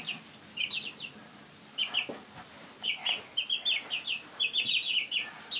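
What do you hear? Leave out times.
Young chicks peeping.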